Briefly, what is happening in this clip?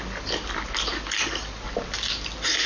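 A person biting and chewing braised pork hock, in irregular mouthfuls of wet, clicky chewing with louder bites now and then.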